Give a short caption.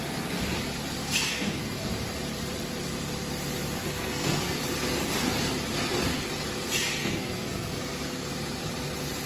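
Plastic cup thermoforming line with in-line crusher running: a steady machine hum and rumble.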